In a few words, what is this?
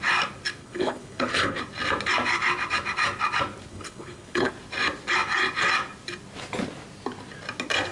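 woodworking tools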